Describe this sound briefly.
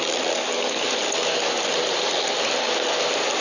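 G-scale model passenger train (Aristo-Craft E9 diesels pulling heavyweight cars on three-axle trucks) rolling past on garden railway track. Its metal wheels on the rails give a steady rumble with scattered light clicks and a faint steady hum.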